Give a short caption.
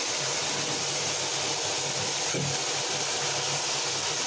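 Vegetables frying in a spiced tomato masala in a metal pot, with a steady sizzle.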